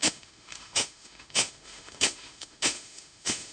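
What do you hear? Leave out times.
Hand sickle swung through grass, cutting it.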